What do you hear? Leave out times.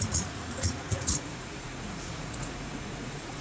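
Computer keyboard keys being typed.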